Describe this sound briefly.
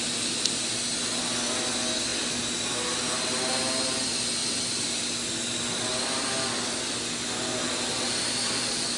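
Small quadcopter's motors and propellers whining steadily in flight, the pitch wavering slightly as the rotor speeds adjust.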